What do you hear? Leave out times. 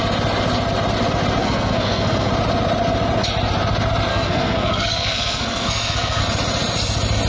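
Engine-driven homemade circular sawmill running steadily.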